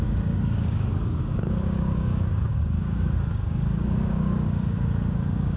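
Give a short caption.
Congested street traffic heard up close: motorcycle, tricycle and car engines running alongside and ahead, a steady low rumble with engine notes swelling and fading as vehicles pass.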